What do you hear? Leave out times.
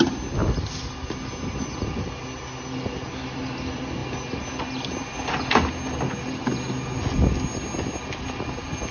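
Diesel rear-loader garbage truck idling steadily, while wood boards and plywood demolition debris are tossed into its rear hopper with several bangs and clatters at irregular intervals.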